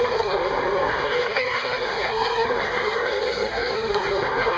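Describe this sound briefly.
Several racing motorcycles at high revs along the track, their engine notes overlapping and rising and falling through gear changes.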